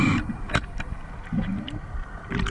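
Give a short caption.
Scuba diver breathing underwater through a regulator: a short hissing inhale.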